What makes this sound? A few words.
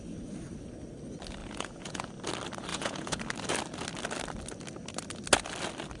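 crinkling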